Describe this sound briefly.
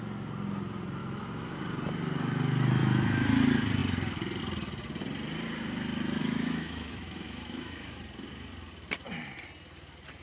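A motor vehicle passing by.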